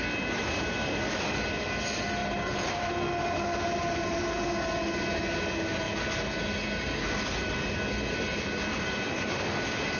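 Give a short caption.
Freight cars of a long mixed freight train rolling past close by: a steady rumble of wheels on rail with repeated clacking over the joints and crossing, and steady high-pitched tones over it.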